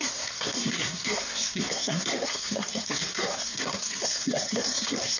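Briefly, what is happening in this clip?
Heating-system flush water, brown with sludge, pouring from a drain hose and splashing into a ceramic bowl.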